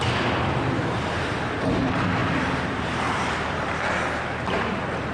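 Ice hockey play echoing in an arena: a steady wash of rink noise with three sharp knocks from sticks and puck. The loudest is a heavier thud about one and a half seconds in.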